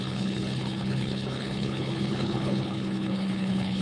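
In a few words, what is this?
tractor engine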